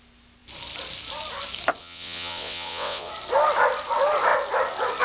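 Food sizzling in a frying pan, cutting in suddenly after a brief near silence, with a sharp click near the two-second mark. From about three and a half seconds in, a dog barks repeatedly over the sizzle.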